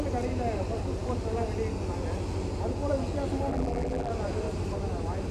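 Indistinct chatter of several voices in the background over a steady low hum.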